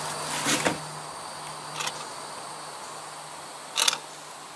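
PVC primer can and its dauber being handled and swabbed onto the end of a PVC pipe: a few short knocks and scrapes, the loudest about half a second in. A faint steady low hum sounds underneath.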